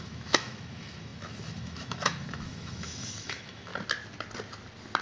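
Small plastic erasers and their plastic packet being handled, giving a few scattered light clicks and taps at irregular moments.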